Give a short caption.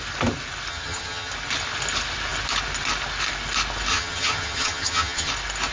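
Shrimp sizzling faintly in butter in a frying pan while a pepper grinder is twisted over it.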